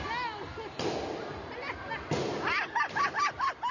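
Crowd of children shouting and cheering, with two sharp pops, one about a second in and another just past two seconds; a run of quick, excited shouts follows the second pop.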